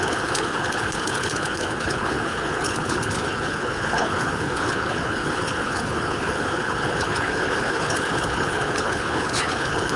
hatch chiles being roasted at farmers' market